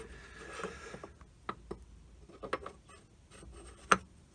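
Lathe half nuts, cast iron with bronze threads, being slid by hand into their slot in the apron: a soft metal scrape for about a second, then a few light metal clicks and knocks as they are seated, the loudest near the end.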